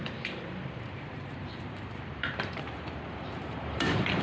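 Broken concrete hollow-block rubble being pulled out of a tomb opening by hand, chunks clacking and knocking against each other now and then. About four seconds in there is a sharp, louder knock.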